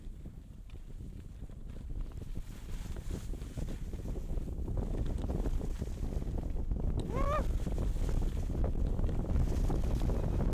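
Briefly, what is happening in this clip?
Wind buffeting a handheld action camera's microphone as a skier picks up speed downhill, mixed with skis scraping over packed snow.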